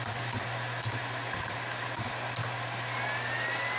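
Typing a password on a PowerBook G4 laptop keyboard: about ten irregular, soft key clicks over the first two and a half seconds, then stopping. A low, steady hum runs underneath.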